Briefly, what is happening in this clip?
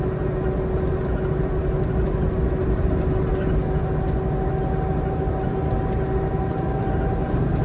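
Leyland Olympian double-decker bus with an ECW coach body running under way at speed, heard from on board: a steady engine note over road and body noise.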